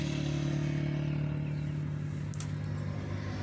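Massey Ferguson 385 tractor's four-cylinder diesel engine idling steadily, slowly getting quieter.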